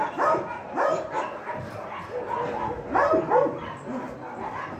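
Dogs barking and yipping in short, sharp calls that come every second or so, with the loudest pair about three seconds in.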